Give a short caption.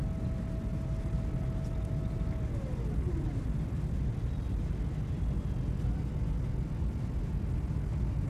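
Airliner cabin noise: a steady low rumble of engines and rushing air.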